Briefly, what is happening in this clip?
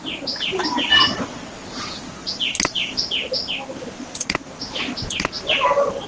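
Birds chirping in short, repeated high calls.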